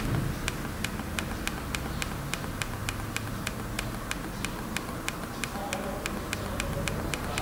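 Evenly spaced clicks, about three a second, from a 7-inch e-book reader as its menu list scrolls one entry per click, over a low background rumble.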